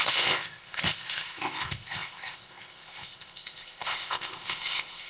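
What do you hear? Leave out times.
Dry leaves, twigs and bamboo undergrowth rustling and crackling as someone pushes through them and works at the ground, with a few sharp knocks.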